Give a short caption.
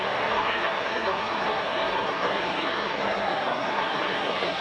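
Airliner engines running with a steady noise and a constant whine.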